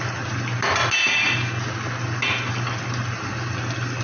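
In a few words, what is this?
pots and utensil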